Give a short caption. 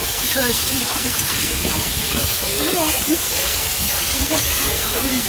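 Indistinct voices talking in the background over a steady hiss and low rumble.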